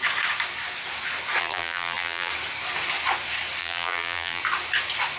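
Close-miked chewing of a mouthful of kimchi fried rice: soft, wet mouth clicks and smacks at an irregular pace.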